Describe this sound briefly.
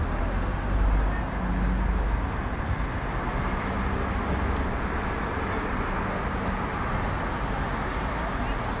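Busy street ambience: steady traffic noise with a murmur of voices.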